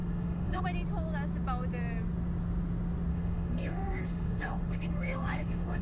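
Pickup truck engine and road noise inside the cab while towing a heavy travel trailer: a steady low drone with a constant hum, the engine held at fairly high revs under the trailer's weight.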